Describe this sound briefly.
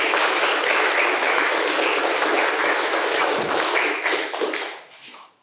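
A small audience clapping and applauding.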